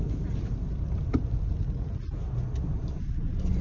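Steady low rumble of a car on the road, heard from inside the cabin, with a brief click about one and a half seconds in.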